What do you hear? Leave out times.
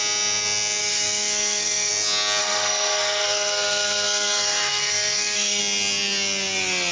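Spindle moulder (wood shaper) with a stacked box-combing cutter set running at speed, a steady whine.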